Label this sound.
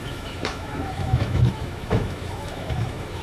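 horse hooves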